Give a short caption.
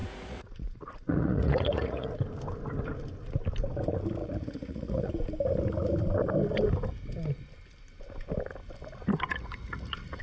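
Underwater noise picked up through an action camera housing: low, uneven swishing and gurgling of water as the diver swims and handles the speared fish, with scattered sharp knocks.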